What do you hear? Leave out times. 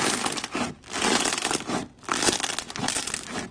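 Hands pressing and squeezing crunchy slime with foam balls and beads, giving crackling pops.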